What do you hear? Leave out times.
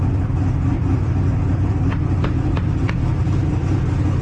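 LS V8 drag car engine running.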